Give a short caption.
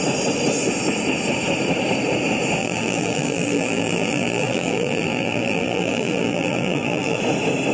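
Long freight train of empty intermodal well cars rolling past: a steady rumble of steel wheels on rail.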